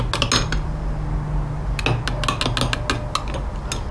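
A thin metal stirrer clinking against the sides of a glass measuring cup as dark liquid is stirred: a quick run of clinks, a pause of about a second, then another run of clinks.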